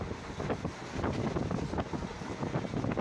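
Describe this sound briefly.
Running noise of a moving express passenger train, heard from on board: the rumble and rattle of wheels on the track.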